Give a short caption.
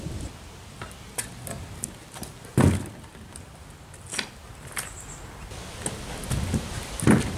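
Stunt scooter rolling on and landing tricks on a plywood board.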